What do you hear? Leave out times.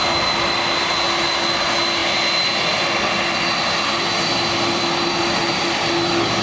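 Boeing 747's four turbofan engines running as the jet turns onto the runway and lines up: a loud, steady rushing noise with a high-pitched whine over it.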